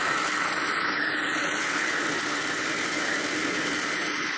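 KitchenAid 3.5-cup food chopper running steadily on its chop speed, its blade chopping dried mango pieces.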